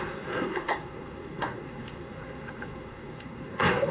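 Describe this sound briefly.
Light clicks and handling noises at a stopped sewing machine as the sewn fabric is taken out from under the presser foot and the thread is handled.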